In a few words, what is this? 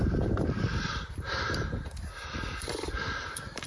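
breathing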